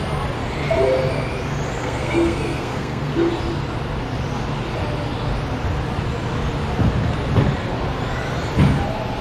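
Electric 1/10-scale stadium trucks with 13.5-turn brushless motors racing around an indoor track. Their motors whine, rising as they accelerate, with a few sudden thumps from landings and hits.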